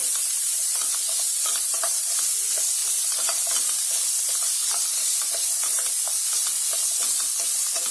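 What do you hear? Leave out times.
Chopped onions and ginger-garlic paste sizzling in oil in a nonstick pan while being sautéd. A wooden spatula stirs them, scraping and knocking against the pan in quick, repeated strokes.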